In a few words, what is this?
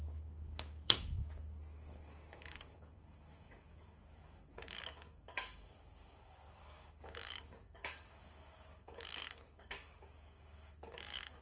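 ratchet wrench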